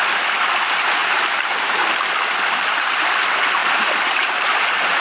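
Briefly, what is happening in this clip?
Steady, loud rush of churning water, with netted milkfish thrashing and splashing in the shallow pond water.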